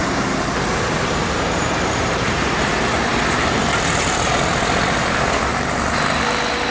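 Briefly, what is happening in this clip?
Diesel reach stacker running as it handles a swap-body container.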